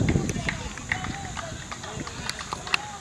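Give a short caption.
Outdoor ambience of spectators.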